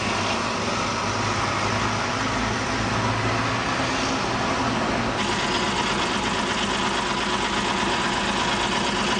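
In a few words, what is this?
bus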